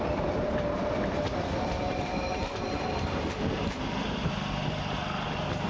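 Renfe commuter electric multiple unit passing close by: a steady rush of wheels on the rails, with a few clicks as the wheels cross rail joints.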